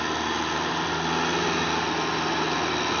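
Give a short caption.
Kubota M6040SU tractor's four-cylinder diesel engine running under work.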